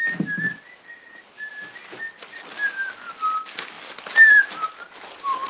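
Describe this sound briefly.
A person whistling a wandering tune of held notes and slides, under scattered knocks and clicks of objects being handled and a stretch of paper rustling.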